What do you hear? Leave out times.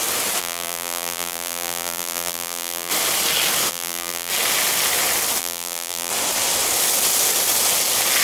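Water spraying with a steady hiss from a hose onto a slab of dry concrete mix, soaking it in place.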